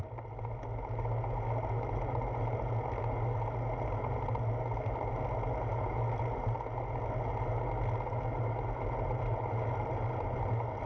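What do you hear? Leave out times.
Steady wind buffeting and road rumble picked up by a GoPro mounted on a bicycle's handlebars while riding.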